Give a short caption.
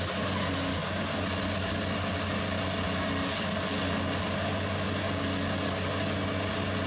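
CAT 336D2 hydraulic excavator's diesel engine running steadily as it loads a dump truck.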